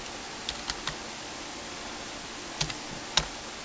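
Computer keyboard being typed on, a handful of separate keystrokes at uneven intervals.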